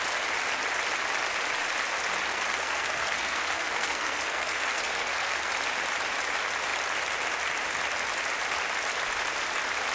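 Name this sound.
applause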